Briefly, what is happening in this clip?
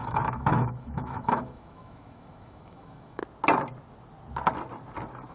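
Parts of a stripped CRT monitor being handled and moved about on a worktable.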